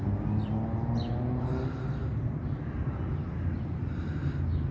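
Steady low rumble of road traffic, with one vehicle's engine tone rising for a second or so about half a second in, and a few short high chirps near the start.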